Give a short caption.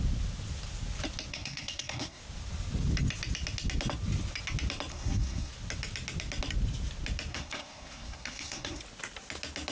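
Hand chisel chopping and paring out the waste of a wood joint: quick runs of sharp taps and cracks as the blade bites into the wood and chips break away, with heavier thuds in the first part.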